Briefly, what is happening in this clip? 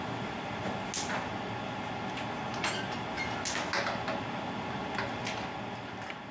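Steady room hum with scattered light clicks and taps at irregular intervals.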